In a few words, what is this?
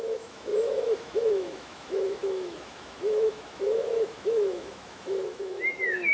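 pigeon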